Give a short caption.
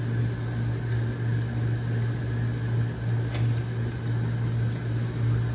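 Fish kuzhambu simmering in an aluminium pot on a gas stove, under a steady low hum.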